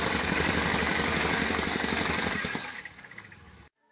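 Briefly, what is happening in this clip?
Petrol rammer (jumping-jack compactor) running.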